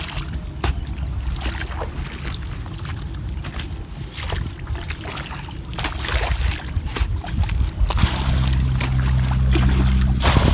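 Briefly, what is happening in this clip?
A hoe and a wooden pole chopping and scraping into wet mud and shallow muddy water, with irregular thuds and splashes, over a steady low rumble.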